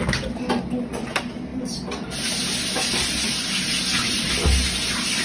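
Water rushing into a Bosch front-loading washing machine as it fills, a steady hiss that starts about two seconds in, after a few light knocks.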